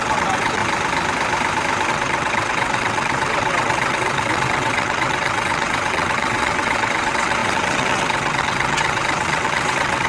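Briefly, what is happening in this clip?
Scania crane truck's diesel engine running steadily while the crane's stabilizer leg is set down.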